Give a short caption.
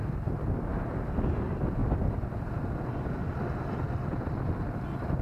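Motorcycle engine running steadily while riding, heard under wind on the microphone.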